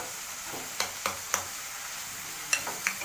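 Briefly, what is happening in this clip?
Boiled potatoes and cauliflower being mashed by hand in a bowl.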